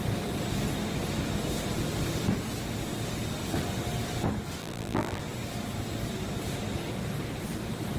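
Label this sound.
laminating machine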